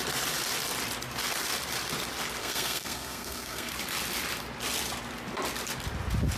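Paper sandwich wrapper crinkling and rustling as it is unfolded from a sandwich, with one sharp crackle near the end.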